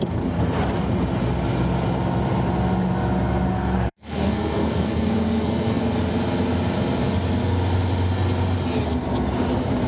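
Engine and road noise of a moving car heard from inside the cabin: a steady hum over tyre noise. The sound cuts out for an instant a little over three and a half seconds in, then resumes.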